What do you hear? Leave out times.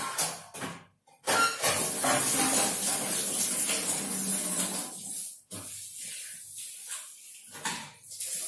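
Tap water running into a stainless-steel kitchen sink while dishes are hand-washed under it, with the knock and clatter of utensils against each other and the sink.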